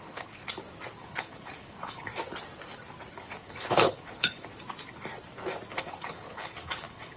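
Close-miked eating sounds of a person chewing a pan-fried Spanish mackerel dumpling: a steady run of small wet mouth clicks and smacks, with one louder sharp smack about four seconds in.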